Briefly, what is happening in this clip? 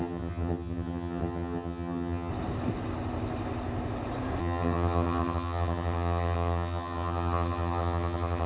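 Old diesel locomotive engine revved hard as it moves off at the head of a train of tank wagons.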